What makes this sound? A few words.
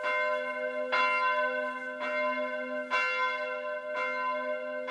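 church bell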